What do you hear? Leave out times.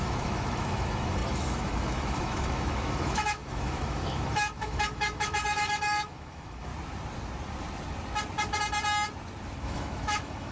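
Intercity bus engine and road noise heard from inside the cabin.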